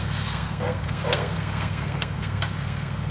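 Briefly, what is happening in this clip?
Steady low drone of a concrete pump truck's diesel engine running, with occasional sharp clinks and scrapes of rakes and shovels working wet concrete.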